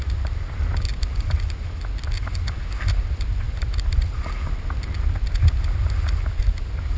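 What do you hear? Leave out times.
Wind buffeting a pole-held GoPro Hero while skiing downhill, a low rumble that swells and fades, with skis hissing through fresh snow on the turns.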